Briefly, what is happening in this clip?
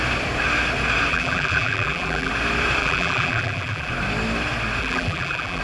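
The engine of a 2015 Polaris RZR 900 four-seat side-by-side running under way.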